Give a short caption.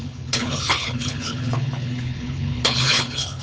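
Spoon scraping scrambled egg out of a frying pan and knocking it into a glass bowl: a run of short scrapes and clinks.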